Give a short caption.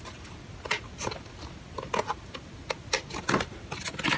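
Small sharp scissors snipping paper in faint, irregular clips.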